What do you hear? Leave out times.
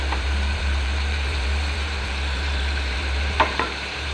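A spiced onion and ginger masala sizzling gently in a wok over a low gas flame, over a steady low hum.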